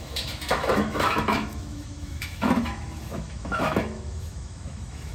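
Galvanized sheet-metal blower housing clanking and scraping in irregular knocks as it is handled and tipped upright, with a sharper knock about three and a half seconds in.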